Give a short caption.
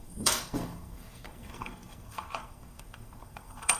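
Socket ratchet clicking in short runs as bolts on a Honda CB550 cylinder head cover are worked loose, with a few sharper metallic knocks and clinks of tools and bolts.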